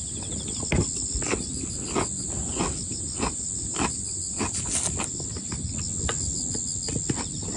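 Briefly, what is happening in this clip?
Steady high-pitched chirping of autumn insects, with scattered small clicks and knocks as food and a dish are handled.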